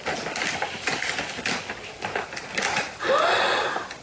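Brown kraft-paper plant sleeve crinkling and crackling as it is handled and lifted, in quick irregular crackles.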